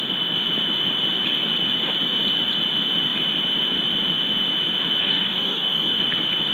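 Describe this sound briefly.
Outdoor ambience from a forest webcam microphone: a steady high-pitched whine over an even hiss, with a few faint short ticks scattered through it.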